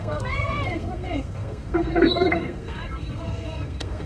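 Players and spectators shouting and cheering as a batter runs out a hit, with a louder burst of yelling about two seconds in.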